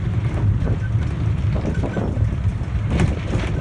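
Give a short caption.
Small mountain train running: a steady low rumble with scattered knocks and rattles.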